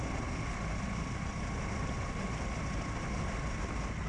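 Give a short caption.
Honda Africa Twin motorcycle riding along a road, its engine running steadily under wind rush on a fairing-mounted camera.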